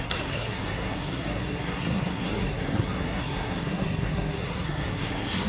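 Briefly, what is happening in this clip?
Street traffic noise with a vehicle engine running close by.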